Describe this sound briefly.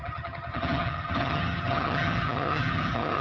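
Yamaha Vixion's single-cylinder liquid-cooled engine running with the radiator cap off, just after the coolant was refilled.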